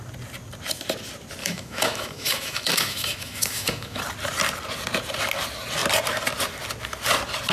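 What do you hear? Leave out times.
Hands opening a small cardboard retail box: scattered clicks, scrapes and rustles as the tuck flap is pried open and the plastic hard drive enclosure is slid out.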